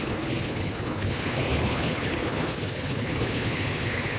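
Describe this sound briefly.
Steady wash of small waves on a sandy seashore, mixed with wind rumbling on the phone's microphone.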